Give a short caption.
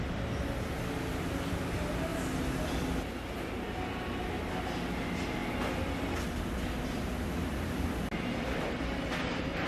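Food-factory machinery running with a loud, steady rumble.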